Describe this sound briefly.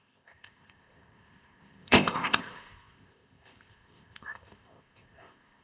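Impact wrench undoing the wheel bolts on a BMW F30's front wheel, in about seven short bursts that each fall in pitch as the tool winds down.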